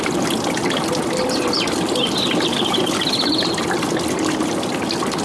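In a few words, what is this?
water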